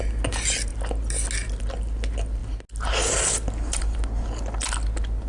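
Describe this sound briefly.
Close-miked chewing of spicy instant noodles, with a metal fork clicking and scraping on the plate at irregular intervals.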